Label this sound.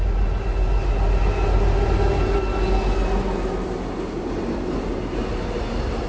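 freight train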